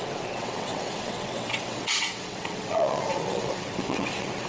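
A few short clinks and knocks of a metal cooking pot and dishes being set down, the loudest just after four seconds, over steady outdoor background noise.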